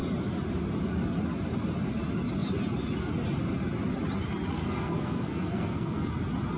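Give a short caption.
ATR twin-turboprop airliner flying over on approach to land.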